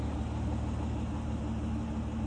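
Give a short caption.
Aston Martin V12 Vantage S's naturally aspirated 6.0-litre V12 idling, a steady low tone that does not rise or fall.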